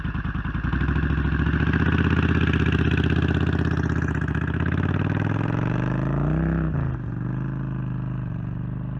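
1987 Suzuki Intruder 1400's V-twin engine pulling away and accelerating. It climbs in pitch, shifts up about six and a half seconds in and again near the end, and grows gradually fainter as it moves off.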